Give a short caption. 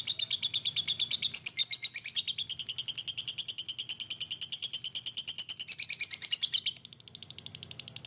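Lovebird singing a long, rapid, high-pitched chattering trill.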